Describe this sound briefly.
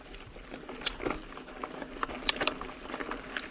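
Orbea Occam mountain bike riding over a gravel track: tyres crunching on loose stones, with scattered clicks and rattles from the bike.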